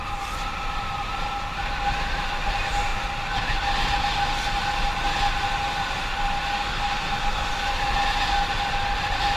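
Motorcycle running along the road, its engine note wandering slowly up and down with speed, under a constant low wind rumble on the microphone and a steady high tone.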